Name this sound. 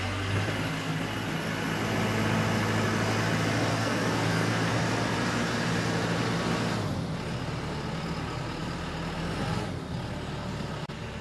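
tractor engine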